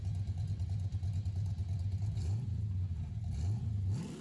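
GM Performance Parts ZZ430 small-block V8 in a 1964 Chevy II Nova idling loudly, then revved once near the end with its pitch rising briefly.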